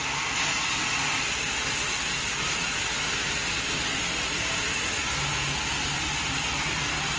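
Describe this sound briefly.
Standing steam locomotive hissing steadily, with a low hum underneath.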